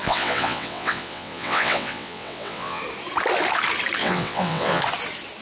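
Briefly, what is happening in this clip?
Footsteps splashing in a shallow, rocky stream and stones knocking as hands search the streambed for crabs.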